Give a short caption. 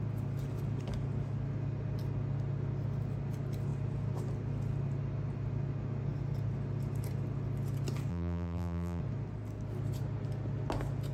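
Knife cutting through a whole Satsuma jidori chicken: soft slicing and pulling of skin and meat.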